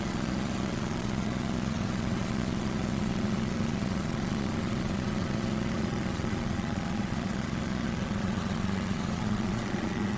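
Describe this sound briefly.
John Deere 216 lawn tractor engine running steadily, with a few brief dips in its note.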